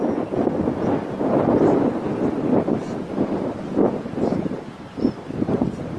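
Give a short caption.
Wind buffeting the microphone in uneven gusts, with a low rumble and several sharp thumps.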